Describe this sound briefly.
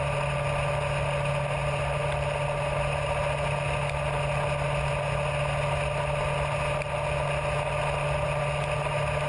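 Honda CBR1000RR Fireblade's inline-four engine running at a steady road cruise, its note creeping slowly higher in pitch, under a constant rush of wind and road noise.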